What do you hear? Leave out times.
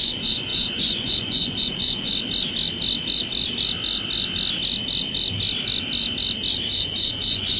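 Night chorus of crickets and other insects: a rapid, evenly pulsed chirping over a steady high trill.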